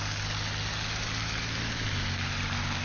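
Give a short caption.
Pond fountain splashing steadily, a constant rushing hiss of falling water.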